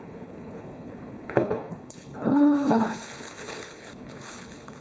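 A drink can set down on a table with one sharp knock, then a paper burger wrapper crinkling and rustling as the burger is picked up, with a short hummed "mm" just after the knock.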